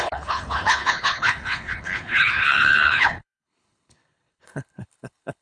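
A high, excited voice screaming and laughing, ending with a drawn-out shriek that cuts off abruptly. After a short silence, a quick run of short sounds, about four a second, fading away.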